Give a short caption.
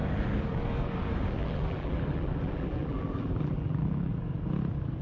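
Single-cylinder two-stroke engine of a KTM 250 SX motocross bike running under load.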